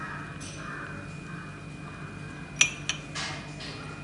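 Small ceramic bowl clinking as chopped nuts are picked out and sprinkled by hand: one sharp clink about three seconds in, a lighter one just after, then a brief rustle of nut pieces.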